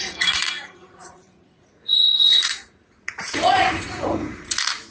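Plastic Connect 4 discs dropped into the upright grid, three sharp clacks a couple of seconds apart.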